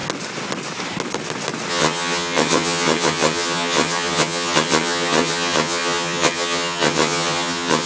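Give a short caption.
Consumer firework cake firing shot after shot.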